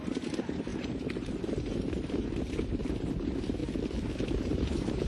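Hoofbeats of a field of harness-racing pacers on the dirt track: a dense, continuous patter of many hooves behind the mobile starting gate, slowly getting a little louder.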